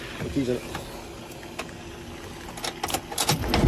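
Keys jangling on the ignition of a 2004 Chevy Silverado as the key is turned, a few sharp clicks about three seconds in, followed by a low rumble rising as the engine is cranked near the end.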